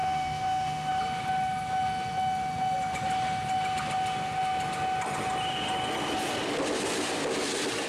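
A CC 206 diesel-electric locomotive approaching and passing over a level crossing, its engine and wheel noise building to a peak about six and a half to seven and a half seconds in. Under it, a steady ringing level-crossing warning signal is heard until the locomotive drowns it out.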